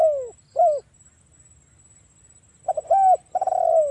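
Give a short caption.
Spotted dove cooing.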